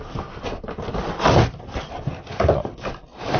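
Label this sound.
cardboard box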